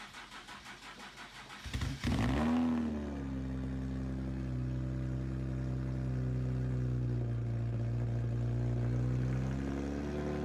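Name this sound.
car engine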